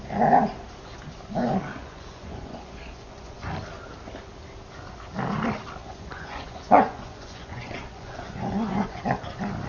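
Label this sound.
dogs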